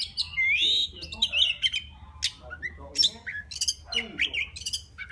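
Male oriental magpie-robin singing to call a female: a fast, unbroken run of varied whistles, rising slurs and sharp high notes.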